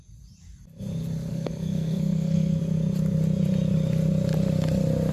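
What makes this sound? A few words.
engine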